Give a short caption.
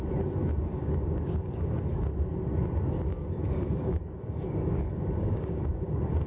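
Cabin noise inside a Boeing 737-900ER taxiing on the ground: the CFM56 jet engines running at taxi idle under a steady low rumble from the rolling airliner.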